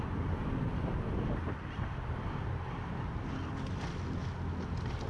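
Wind buffeting the microphone on a small fishing boat, with a steady low hum underneath and a few faint ticks in the second half.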